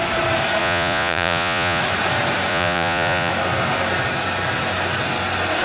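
Steady ballpark ambience on the broadcast: an even wash of background noise with no distinct events.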